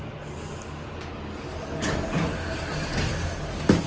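Dover hydraulic elevator running, heard from inside the cab: a steady low hum. The noise grows about halfway through, and a single thump, the loudest sound here, comes just before the end.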